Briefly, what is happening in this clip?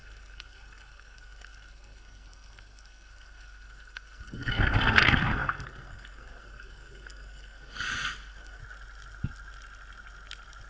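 Scuba diver breathing through a regulator underwater.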